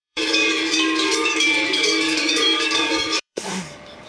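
Metal livestock bells clanging continuously, as on goats grazing on an alpine pasture, starting sharply just after a moment of silence. They cut off abruptly near the end, and a brief, quieter, different sound follows.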